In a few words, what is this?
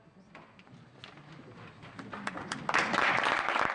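applause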